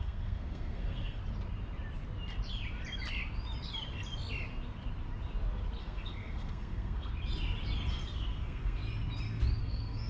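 Several birds chirping and calling in short runs of quick notes, over a steady low rumble of background noise.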